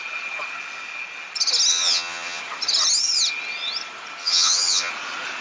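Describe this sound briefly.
Wood duck calling.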